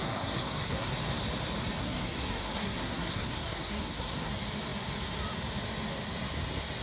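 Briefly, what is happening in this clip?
Jet airliners taxiing. First a Boeing 777's twin engines give a steady rush of jet noise. After a sudden cut, a four-engined Airbus A380 taxis close by: a louder, steady jet rush with a high engine whine.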